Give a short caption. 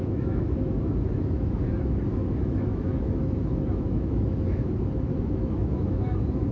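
Airbus A320neo cabin noise on final approach: a steady, loud rush of engine and airflow with a constant mid-pitched tone running through it.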